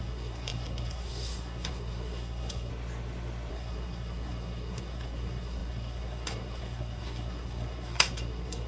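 Steady low room hum with a few faint clicks, and one sharper click a little after seven and a half seconds in.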